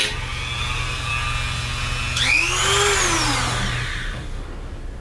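Hand-held rotary tool with a cut-off disc cutting through the plastic ties of model railroad track, then the motor winding down with a falling pitch. A second short whirr, rising then falling in pitch, comes about two and a half seconds in and fades out.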